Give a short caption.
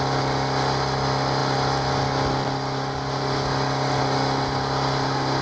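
Honda 8 hp four-stroke outboard kicker motor running at a steady cruising speed, a constant hum with water rush.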